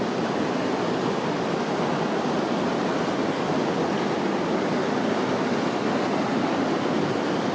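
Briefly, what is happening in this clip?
The Gollinger Waterfall (Schwarzbach) pouring over rocks: a loud, steady rush of falling water, shifting slightly in level now and then.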